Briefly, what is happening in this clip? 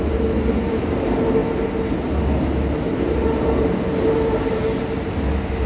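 Kintetsu 80000 series Hinotori limited express electric train running into an underground station platform. Its wheels rumble on the rails, with a steady high-pitched whine held throughout, and the sound echoes around the enclosed station.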